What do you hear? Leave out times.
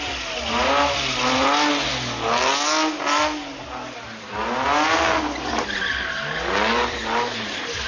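BMW E30 drift car's engine revving up and down over and over as it slides in circles.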